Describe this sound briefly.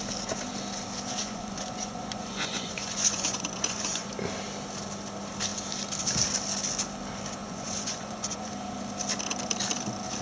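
Mongolian gerbils scurrying and rustling through wood-shaving and shredded-paper bedding, with scattered light clicks and scratches, over a steady low hum.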